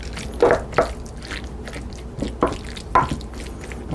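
Wooden spoon stirring and pressing a gravy-moistened mince and vegetable filling in a glass baking dish: a few short, wet clicks and squelches, the two loudest close together about a second in.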